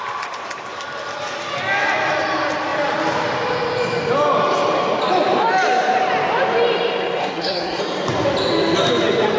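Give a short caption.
A handball bouncing on a wooden sports-hall floor among shouting voices, all echoing in the large hall.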